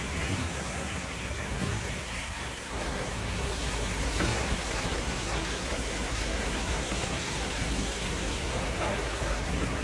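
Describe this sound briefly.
Broth with carrot strips boiling in a giant cooking pot under a heaped mound of rice, giving a steady rain-like hiss.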